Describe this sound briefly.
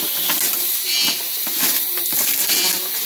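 Rustling and sharp snaps of leaves and twigs as someone moves through dense undergrowth, over a steady high chirring of insects.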